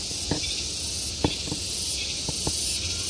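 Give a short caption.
Insects droning steadily at a high pitch, with a faster pulsing shimmer at the very top, and a dozen or so scattered sharp clicks.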